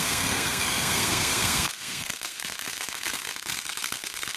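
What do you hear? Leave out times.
TNT Frosty Night ground fountain firework hissing steadily as it sprays sparks.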